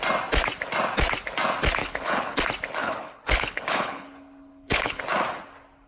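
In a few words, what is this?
gunshot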